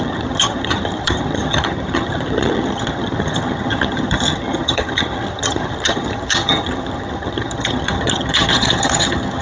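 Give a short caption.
Close-miked eating of crisp fried tilapia and rice by hand: chewing and crunching.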